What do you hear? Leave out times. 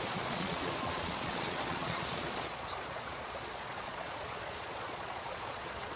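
A steady, high-pitched insect trill over a soft outdoor hiss.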